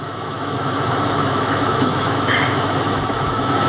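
Steady background noise, a low hum with hiss, that swells during the first second and then holds.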